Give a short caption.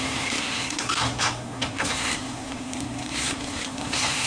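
Irregular clicks and clatter from the Panasonic DVD-S35's disc drive mechanism as it tries to read a disc, over a steady low hum. The drive's spindle motor is suspected of having gummed-up bearings.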